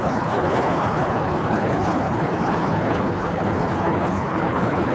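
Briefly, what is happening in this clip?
Steady street traffic noise.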